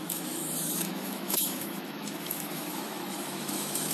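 Handling of a plastic-wrapped cardboard box, with two short sharp clicks, one about one and a half seconds in and one near the end, over a steady low hum.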